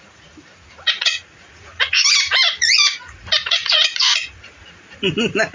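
Indian ringneck parakeet giving several bursts of shrill, high-pitched chattering calls, about a second in and again from two to four and a half seconds in. A person's voice starts near the end.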